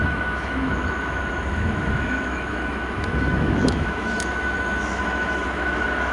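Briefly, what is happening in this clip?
Class 66 diesel-electric locomotive, with its two-stroke V12 engine, hauling a freight train of covered wagons.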